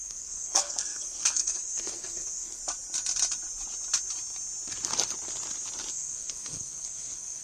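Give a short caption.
Light metallic clicks and clatter of a folding metal camp grill being unfolded and handled, with a pan set on it, over a steady high hiss.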